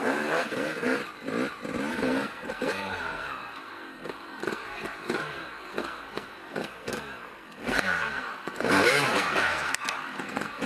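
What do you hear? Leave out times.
Dirt bike converted to a snowbike with a track kit, its engine revving up and down while riding.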